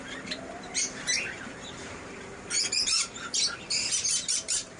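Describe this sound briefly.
Pet birds in an aviary squawking and chirping.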